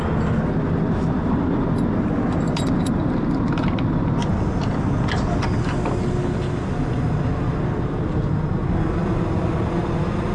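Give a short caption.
Semi truck diesel engine idling with a steady low hum.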